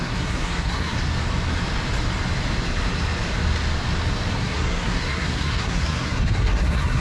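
Steady low rumble of distant city traffic, swelling slightly near the end.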